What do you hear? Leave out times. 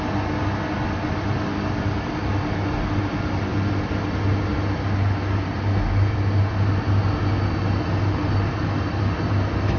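Class 144 Pacer diesel railcar heard from inside the carriage, its underfloor diesel engine droning steadily under power over the running noise of the wheels.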